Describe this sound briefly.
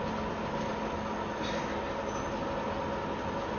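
Scania N230UD double-decker bus's five-cylinder diesel engine running steadily while the bus drives, heard from inside the passenger saloon, with a few faint clicks and rattles.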